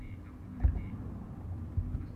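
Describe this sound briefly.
Computer keyboard keys pressed one at a time: about seven sharp clicks at irregular intervals over a low steady hum, as File Explorer is worked from the keyboard.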